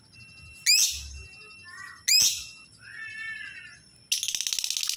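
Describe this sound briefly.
Lovebird calling.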